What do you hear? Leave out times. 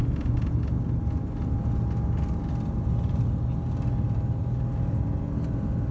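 Airbus A330-900neo's Rolls-Royce Trent 7000 engines at takeoff thrust, heard inside the cabin as a loud, steady deep drone with steady humming tones.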